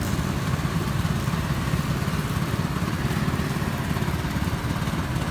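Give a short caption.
Motor-driven sugar cane juice press running steadily as cane stalks are fed through its rollers to be crushed.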